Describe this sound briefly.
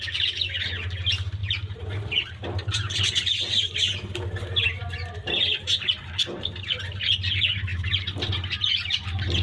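A flock of budgerigars chattering continuously, a dense mix of many short, sharp calls and clicks, over a steady low hum.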